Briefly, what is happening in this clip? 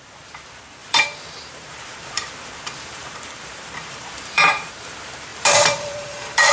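Hand hammer striking red-hot steel bar on an anvil face, each blow ringing with a bright metallic tone: a blacksmith drawing out the rein of flat jaw tongs.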